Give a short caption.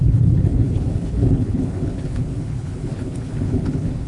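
Steady heavy rain falling.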